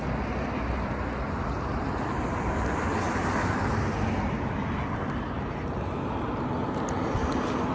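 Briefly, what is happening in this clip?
Steady wind noise on the microphone over small waves lapping at the shore.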